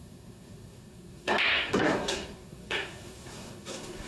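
A snooker shot on a full-size table: a sharp click about one and a half seconds in, a second loud click half a second later, and a fainter knock near three seconds, as the cue strikes the cue ball and the balls collide. The shot is played with stun.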